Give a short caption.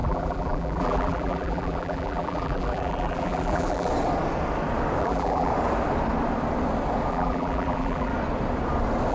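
Car driving on snow-packed city streets.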